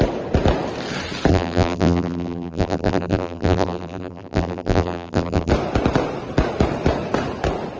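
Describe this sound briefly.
Fireworks going off in a fast, continuous volley of sharp bangs and crackles, with a few brief lulls.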